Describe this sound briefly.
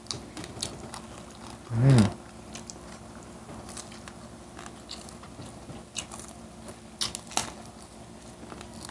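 Close-up eating sounds: biting and chewing crispy fried pork knuckle skin and fried tilapia, with scattered sharp crunches and wet mouth clicks.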